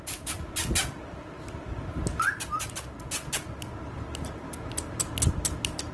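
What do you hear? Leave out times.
Female Indian ringneck parrot calling: short rising whistles in quick groups of two or three, mixed with higher, harsher squawks. Sharp clicks are scattered throughout.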